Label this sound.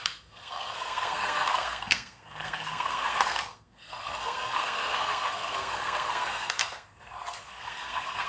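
toy RC car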